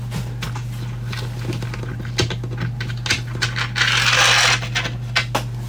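Hands handling a small RC crawler wheel with its rubber tire: scattered light clicks and taps, with a brief rustling scrape a little past the middle.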